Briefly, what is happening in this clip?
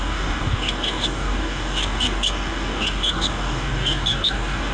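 Young chicken, about two months old, peeping softly while dust bathing.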